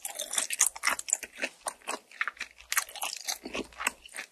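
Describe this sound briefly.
Close-miked chewing of a mouthful of air-fried makchang: crunchy, wet chewing in quick irregular clicks, with a few short pauses.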